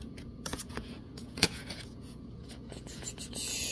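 Tarot cards being handled on a table: a few light clicks and taps as cards are picked from the spread, the sharpest about one and a half seconds in, then a soft scraping slide of a card near the end.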